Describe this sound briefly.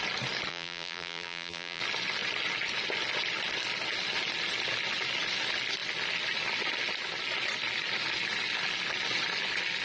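Pandan-leaf-wrapped chicken pieces deep-frying in hot oil in a steel pot, giving a steady, dense sizzle full of fine crackles.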